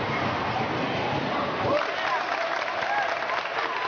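Spectators in a gym talking over one another. About halfway through, scattered clapping and voices calling out begin.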